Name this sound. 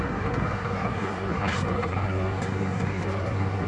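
diesel engine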